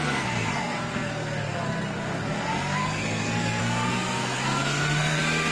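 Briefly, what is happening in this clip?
A VW Polo GTI's 1.8T turbo four-cylinder engine idles with a steady whine.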